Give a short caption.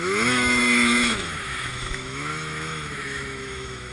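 Arctic Cat M1000 snowmobile's two-stroke engine running under way, its pitch rising and falling with the throttle.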